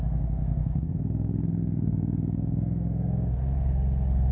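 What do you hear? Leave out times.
Yamaha MT-07's parallel-twin engine under way, heard from the rider's seat, its revs falling and rising repeatedly as the bike slows for bends and accelerates out.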